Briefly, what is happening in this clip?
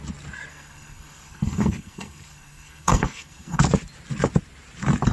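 Rocks knocking and clunking against each other as they are set down one by one into a ring of stones on ash, with some scraping in between.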